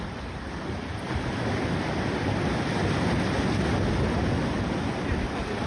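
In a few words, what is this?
ocean waves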